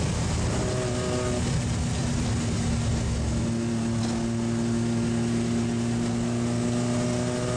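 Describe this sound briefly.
Triumph Spitfire Mk3's 1296 cc four-cylinder engine, heard from inside the cabin, pulling up through the gears with several gear changes.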